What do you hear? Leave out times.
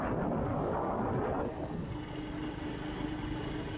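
Engine of a vehicle running steadily as it cruises along an empty road, its pitch drifting slowly up and down.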